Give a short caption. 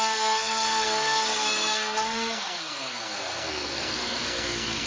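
Two-stroke gas chainsaw running rough at low revs.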